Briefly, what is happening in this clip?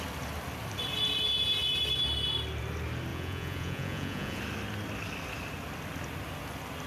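Hot oil sizzling steadily as a batch of medu vada deep-fries in a large wok, over a steady low rumble.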